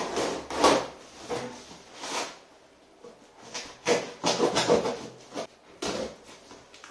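A plastic chair set down on a concrete floor with a knock, then a vegetable knife slitting the packing tape on a cardboard box, a run of scraping, ripping strokes that thicken around the middle.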